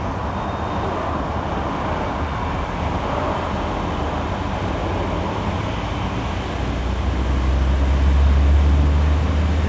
Saint-Avre, trains.
Saint-Avre, trains and cars in the background. Recorded on minidisc in 1999.